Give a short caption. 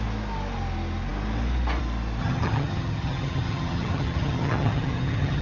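Kioti CK3510 compact tractor's three-cylinder diesel engine running steadily during loader work.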